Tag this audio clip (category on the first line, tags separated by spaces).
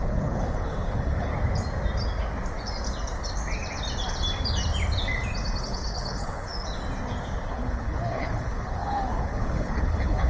Soundscapes > Nature
alice-holt-forest field-recording soundscape nature